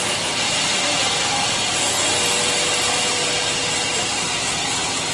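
Band sawmill blade running lengthwise through a large trembesi (rain tree) log, a steady hiss of the blade in the wood.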